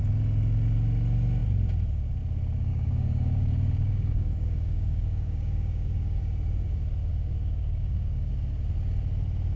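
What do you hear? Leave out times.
Motorcycle engine pulling away and accelerating.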